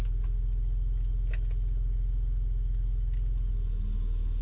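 Off-road 4x4's engine idling with a steady low hum, heard from inside the cab, with a few light clicks. The hum shifts slightly about four seconds in.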